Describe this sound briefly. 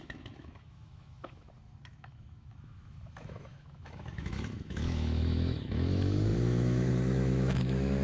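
Small gasoline lawn-equipment engines being started and revved, the pitch rising and falling in several surges.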